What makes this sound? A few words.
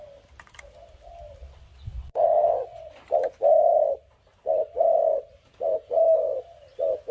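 dove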